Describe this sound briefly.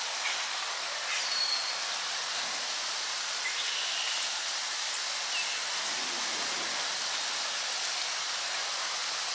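Steady rain falling on leaves and water, an even hiss, with a few short bird chirps scattered through it.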